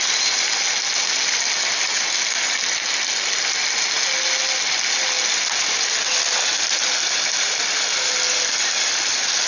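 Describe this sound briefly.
Ají amarillo and ají mirasol sizzling as they fry in oil in a frying pan.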